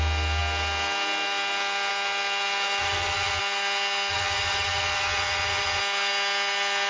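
Steady whine over a hiss from the spray gun's air supply running. A deep low hum under it stops about a second in, and the sound cuts off abruptly at the end.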